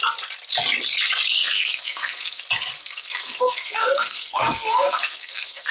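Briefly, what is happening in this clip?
Breaded chicken pieces frying in hot oil in a stainless steel pot, the oil bubbling and sizzling as the pieces are lifted out with metal tongs.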